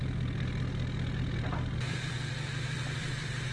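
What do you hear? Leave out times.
Pickup truck engine running steadily at low speed.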